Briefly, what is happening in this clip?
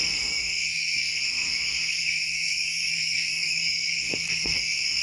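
Steady night chorus of crickets and other insects, several layered high-pitched trills running without a break, with a couple of faint clicks.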